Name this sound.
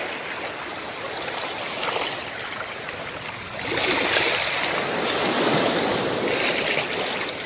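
ocean waves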